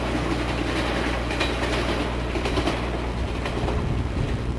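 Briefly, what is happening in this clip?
Electric multiple-unit train in orange-and-green livery running away along the track, its sound slowly fading.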